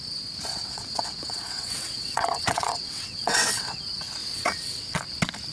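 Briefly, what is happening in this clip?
Steel cleaver knocking on a wooden cutting board: a few hard single knocks.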